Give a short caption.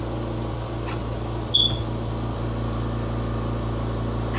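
A few sharp taps of a kitchen knife striking a bamboo cutting board as broccoli florets are cut.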